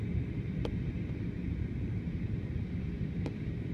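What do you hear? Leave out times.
Jet airliner cabin noise in flight: a steady low rumble of the engines and airflow, with a steady hum running through it.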